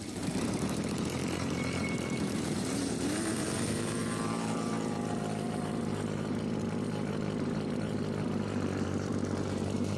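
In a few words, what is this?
model airplane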